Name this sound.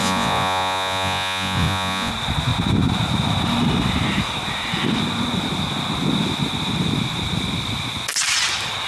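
air rifle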